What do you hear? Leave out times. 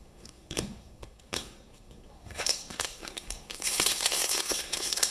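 Foil trading-card pack wrapper crinkling as fingers tug at its sealed end to tear it open.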